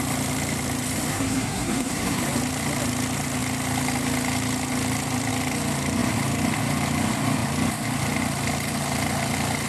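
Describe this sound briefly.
Petrol-engined abrasive disc rail cutter cutting through a steel rail: the small engine runs steadily under load while the disc grinds through the rail.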